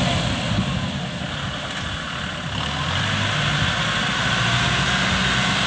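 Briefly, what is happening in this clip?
Kubota tractor's diesel engine running under load while it pushes soil with a front dozer blade.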